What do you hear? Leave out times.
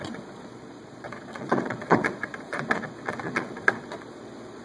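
A raccoon's clawed paws handling a plastic hummingbird feeder.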